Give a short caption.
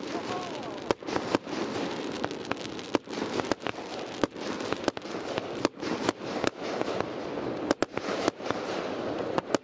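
Aerial fireworks going off.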